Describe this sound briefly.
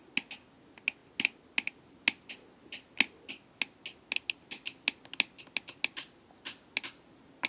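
Light tapping on a glossy plastic face mask with the tips of two thin sticks.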